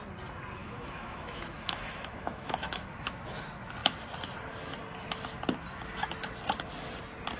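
Dog sniffing and nosing through wood-chip mulch, with irregular small crackles and clicks.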